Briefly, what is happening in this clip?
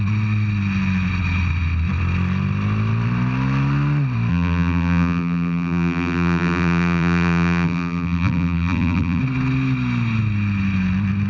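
190cc pit bike's single-cylinder four-stroke engine ridden hard on track, revving up and down continually: pitch climbs, drops sharply at gear changes and sags for corners. Wind rushes over the microphone.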